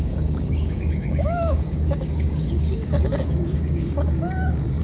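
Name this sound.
animal calls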